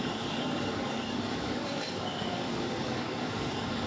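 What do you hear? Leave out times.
Steady, loud roaring noise of a street-food cooking stall, with a few faint metal clinks from utensils.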